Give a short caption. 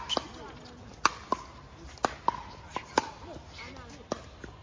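Pickleball paddles striking the hollow plastic ball, sharp pops at irregular intervals from this court and the courts around it, mixed with the ball bouncing on the hard court. Players' voices chatter in the background.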